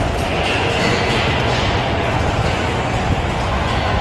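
Steady background din of a busy pinball arcade hall, the sounds of many machines and people blending into one even noise.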